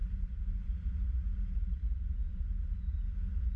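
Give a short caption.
Steady low rumble of a velomobile riding at speed: tyre noise on asphalt and wind over the fairing, with no engine.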